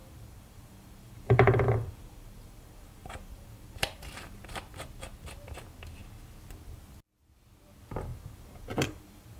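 A short, loud squelch of clear slime pressed by hand, followed by a run of light clicks and taps as a glass nail-polish bottle, its cap and lipstick tubes are handled.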